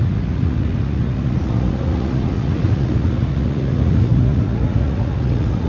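Low, steady rumble of a car driving slowly, with engine, exhaust and road noise, heard from a phone held out of the car's window.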